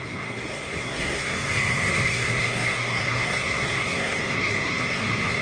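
Steady hiss with an even high whine from machinery running in a spray booth. It gets louder about a second in, then holds steady.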